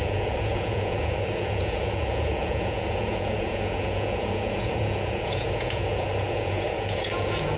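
Hollow plastic Hasbro Carnage action figure being handled and posed, with a few light clicks and scrapes of its limbs in the second half, over a steady low hum.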